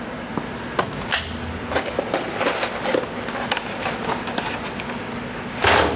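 Scattered light clicks and knocks of parts being handled, then, about five and a half seconds in, a louder knock as a cardboard box of blind rivets is set down on the sheet-aluminium panel. A steady low hum runs underneath.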